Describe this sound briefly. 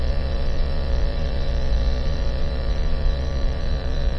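Steady electrical mains hum, a low buzz with a stack of overtones, with a faint thin high whine over most of it; no machine strokes are heard.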